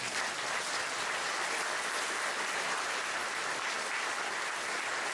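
Audience applauding. The applause breaks out at once, is at full strength within about half a second and then holds steady.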